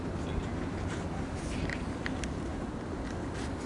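Steady low background rumble with a few faint clicks and knocks.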